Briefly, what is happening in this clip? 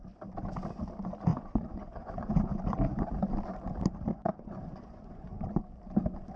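Mountain bike riding down a rough dirt singletrack: tyres rolling over dirt and stones, with irregular knocks and rattles from the bike, and wind on the microphone.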